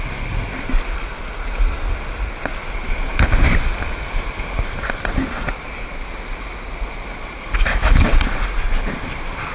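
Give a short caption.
Whitewater rushing down a sloping concrete weir spillway, heard close to the water, with a few sharp knocks and splashes.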